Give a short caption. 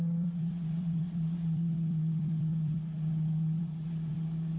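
Honda S2000's four-cylinder engine running hard under load, heard from inside the cabin.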